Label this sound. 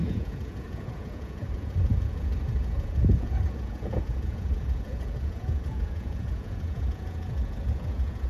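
road traffic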